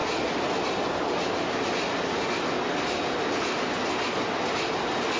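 Doxford two-stroke opposed-piston marine diesel engine running, heard as a loud, steady engine-room din with a regular clatter through it.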